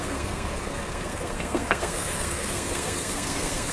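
Onion, tomato and spice tempering sizzling in hot oil in a pan, with a couple of light knocks about two seconds in and near the end.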